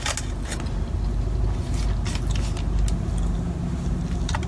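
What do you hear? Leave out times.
Aluminium foil crinkling and crackling in irregular bursts as a taco is handled in its wrapping, with some chewing, over a steady low hum.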